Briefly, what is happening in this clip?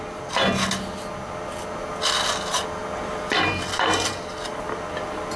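Twist drill in a BF45 milling machine cutting through metal plate: metal chips clinking and clattering in irregular bursts over a faint steady spindle hum.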